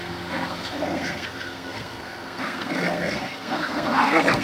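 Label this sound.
dog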